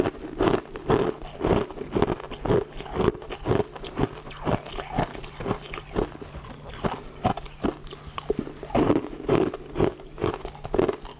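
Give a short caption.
Frozen purple ice cubes being bitten and chewed close to the microphone: rapid, repeated crisp crunches with short lulls between mouthfuls.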